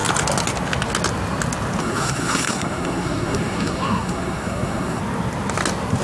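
Steady outdoor background noise with a few sharp clicks from the phone being handled close to the tyre, the loudest about two and a half seconds in. A faint short chirp comes near four seconds.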